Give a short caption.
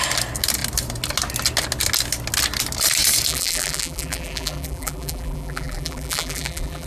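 Foil wrapper of a trading-card booster pack crinkling and being torn open: irregular crackling and rustling with several louder rips.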